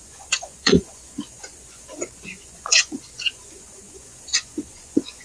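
A person eating close to the microphone: faint, irregular chewing clicks and mouth smacks, about a dozen in all, with two louder ones about half a second in and past the middle.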